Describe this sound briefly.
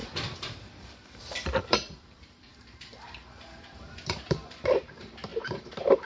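Metal spoon clinking and knocking against a drinking glass and dishes: a series of sharp, separate clinks, the later ones as the spoon stirs milk in the glass.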